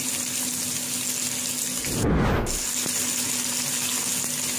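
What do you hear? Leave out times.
Beef kafta kebabs shallow-frying in oil in a pan, a steady sizzle.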